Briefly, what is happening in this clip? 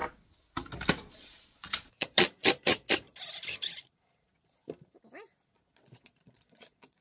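Cordless impact driver backing out the steel screws of a gearbox cover, in about a dozen short bursts of rapid rattling hammering with pauses between them.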